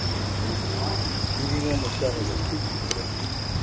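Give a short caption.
Insects shrilling steadily in one high, slightly wavering tone, with a fast even pulsing above it, slowly fading.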